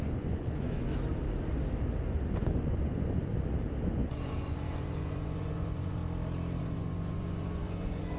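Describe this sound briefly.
Motorcycle engine running under way, with wind rush.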